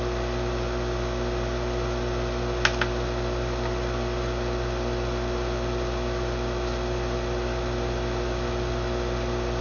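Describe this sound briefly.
Kendal 852D+ hot-air rework gun blowing steadily with an even hum, heating lead-free solder to desolder a 40-pin SSOP chip.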